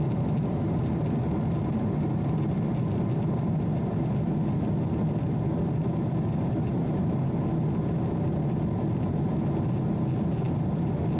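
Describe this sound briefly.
Steady cabin noise of a jet airliner in cruise: an even, loud rush of engine and airflow noise heard inside the cabin, deep-toned with a faint steady hum above it and no change throughout.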